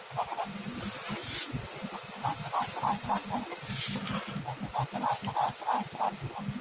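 Pen scratching on paper in runs of quick short strokes, several a second, with one longer stroke about three and a half seconds in.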